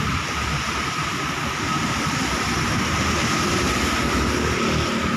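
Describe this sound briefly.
Heavy highway traffic passing on a wet road: a steady hiss of tyres on wet asphalt over the engines of buses, trucks, cars and motorcycles.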